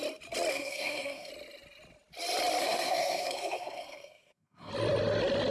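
Polar bear roaring, three long roars of about two seconds each, the last cut off abruptly.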